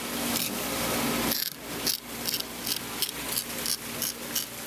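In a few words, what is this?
knife scraping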